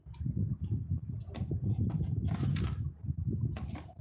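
Gusty wind buffeting the microphone, an uneven low rumble, with a few short hissing crackles.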